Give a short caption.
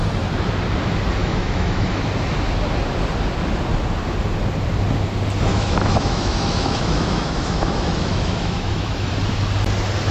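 Steady rushing of a mountain river.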